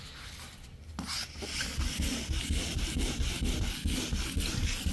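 Wet sanding by hand with 1500-grit sandpaper on a car's wet clear coat: quick back-and-forth rubbing strokes, about four a second, starting about a second in.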